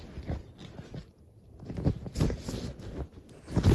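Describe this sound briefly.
Paper and plastic record sleeves being handled.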